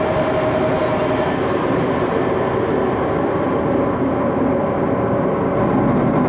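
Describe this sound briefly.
Old metal lathe running with a steady mechanical rumble and hum.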